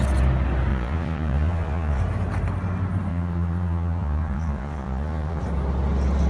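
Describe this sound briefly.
Small electric 1/18-scale RC rock crawler, with an Xtreme 380X motor, crawling up rock. A low motor and drivetrain hum rises and falls in steps as the throttle changes.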